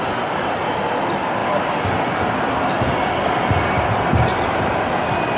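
A basketball bouncing on a hardwood court: a few short thuds, somewhat under a second apart, in the second half, over a steady haze of arena noise.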